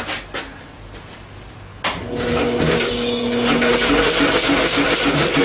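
Electric motor switched on about two seconds in, spinning up with a steady hum and cranking a homemade two-cylinder engine, built from an air compressor, through a belt. The engine turns over with a fast, even beat of about four to five strokes a second as it is cranked for starting.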